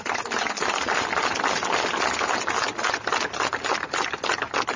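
Crowd applauding, many hands clapping at once; it starts suddenly.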